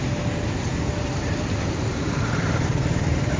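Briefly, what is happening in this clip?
Motorcycle engine running steadily with street traffic around it, heard from the moving bike.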